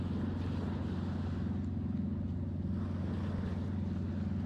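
Motorboat engine running with a steady low drone, over the wash of small waves on the shore.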